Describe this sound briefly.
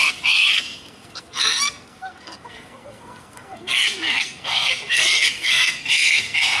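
Sulphur-crested cockatoos screeching: two bouts of rapid, harsh, raspy squawks.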